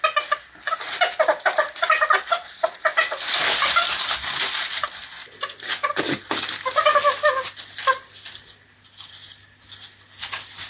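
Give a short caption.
Serama bantam chickens clucking in bursts of rapid short notes, several times with pauses between. Brief rustles, like movement in wood-shaving bedding, come in a few times.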